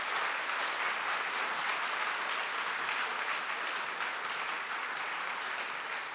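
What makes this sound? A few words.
applause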